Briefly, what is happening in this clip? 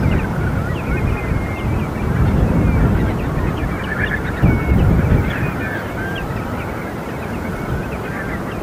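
A flock of coastal waterbirds calling constantly and faintly, many short overlapping calls, over a low steady noise.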